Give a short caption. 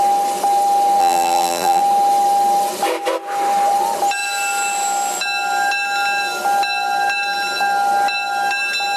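Steam locomotive hissing loudly with escaping steam, with a steady tone that breaks at regular intervals.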